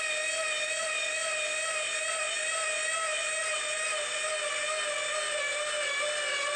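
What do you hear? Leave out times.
12-volt electric linear actuator running with a steady whine as it slowly lifts a front-mounted snow plow blade.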